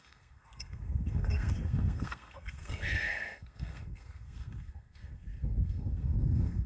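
Minelab metal detector giving a short, high-pitched target tone about two and a half seconds in as its coil is swept over the dug hole: the target is still in the hole. Low rumbling noise on the microphone comes and goes around it.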